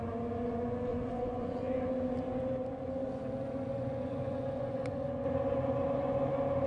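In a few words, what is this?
outboard motor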